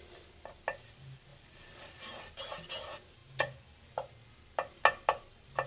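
Wooden spatula stirring melting ghee in a nonstick kadhai: faint scraping, with light taps of the wood on the pan, several in quick succession near the end.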